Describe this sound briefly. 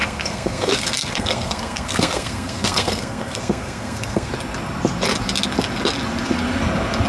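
Footsteps crunching irregularly on railway-track gravel ballast.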